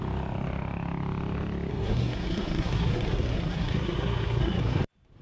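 Motorcycle engine of a tricycle running steadily. The sound shifts abruptly about two seconds in and cuts off sharply near the end, leaving a much quieter hum.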